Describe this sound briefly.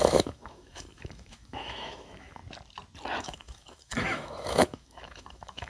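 A person eating ramen noodles in broth close to a clip-on microphone: chewing with several louder wet mouth noises.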